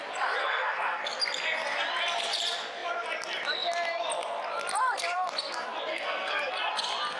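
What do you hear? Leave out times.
Basketball being dribbled and bounced on a hardwood court, with sneakers squeaking and players and spectators calling out, all echoing in a large sports hall.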